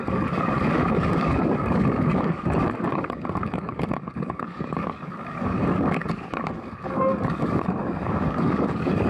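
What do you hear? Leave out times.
Wet bicycle brakes squealing in repeated short bursts as they are applied, over the crunch and rattle of tyres on a stony trail.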